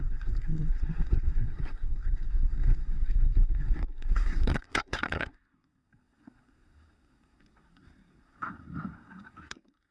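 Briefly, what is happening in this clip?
Mountain bike rolling and rattling over stone paving and rock, with a continuous low rumble.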